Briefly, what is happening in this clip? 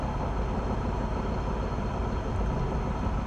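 Train running along the track: a steady rolling rumble and rush of noise with a few faint steady hums over it.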